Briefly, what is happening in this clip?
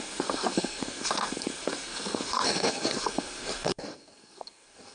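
Hard plastic knocks, clicks and rubbing as hands handle the seat and body parts of a ride-on toy vehicle.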